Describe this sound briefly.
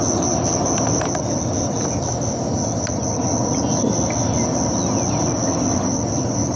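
A steady, high-pitched insect trill that runs on without a break.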